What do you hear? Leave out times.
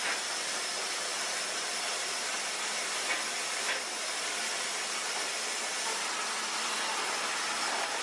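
Sawmill machinery running: a loud, steady noise from the saws and their drive.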